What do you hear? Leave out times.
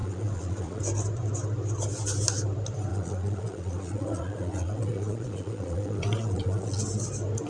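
Ballpoint pen writing on lined notebook paper: faint, irregular scratching strokes over a low steady hum.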